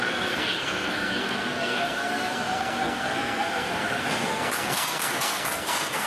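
JR East E231-500 series electric commuter train pulling out and accelerating, with a faint whine rising in pitch. About four and a half seconds in, a quick run of wheel clicks over the rail joints follows.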